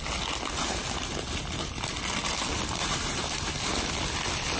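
Thin plastic takeout bag and paper food sleeves crinkling and rustling as a hand rummages through them, in a dense run of quick crackles.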